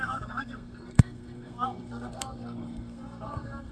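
A single sharp thud of a soccer ball being kicked, about a second in, over distant shouting voices and a steady low hum.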